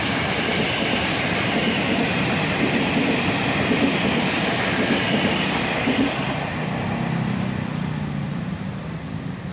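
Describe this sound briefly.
KRL Commuter Line electric multiple-unit train passing close by, a steady loud rush of wheel and running noise.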